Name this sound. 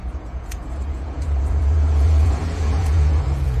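prairie dog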